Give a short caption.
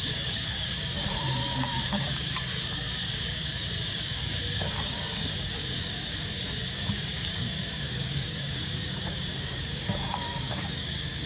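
A steady, high insect chorus drones throughout.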